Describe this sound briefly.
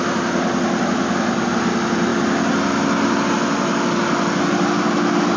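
Metro-North BL20GH diesel locomotive running past with its passenger coaches: a steady engine drone over rolling wheel and rail noise.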